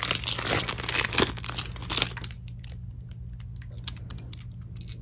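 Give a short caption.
Thin plastic bag crinkling and tearing as a packaged Beyblade top is unwrapped by hand.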